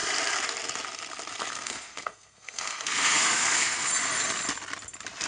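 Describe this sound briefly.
Dry raw buckwheat groats pouring from a plastic bag into a glass bowl, a steady rushing patter of grains on glass.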